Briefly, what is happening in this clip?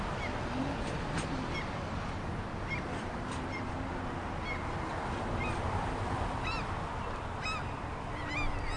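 Birds chirping and calling over a steady hiss of outdoor background noise.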